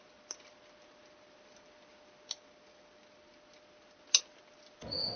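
Small, sharp plastic clicks and taps at irregular intervals from handling a 3D-printed switch holder and its rocker switch as it is pressed onto an aluminium extrusion. The loudest click comes about four and a half seconds in.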